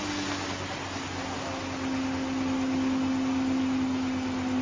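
An engine running steadily, its pitch sagging a little in the first second and then holding, over the steady rushing hiss of a high-pressure water jet spraying from a pipe.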